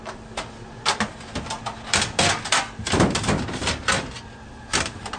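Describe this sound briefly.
Metal baking pans and steel trays clattering and knocking against stainless-steel shelves and worktop, with a cabinet door being opened.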